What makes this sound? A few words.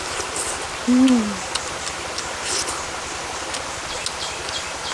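eating sounds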